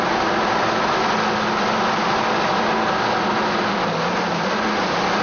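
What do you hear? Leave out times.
Kawasaki SX-R 1500 stand-up jet ski's four-stroke four-cylinder engine running at a steady high speed over a steady rushing noise.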